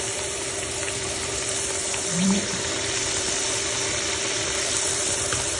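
Dough pastries deep-frying in a pan of hot oil, with a steady bubbling sizzle.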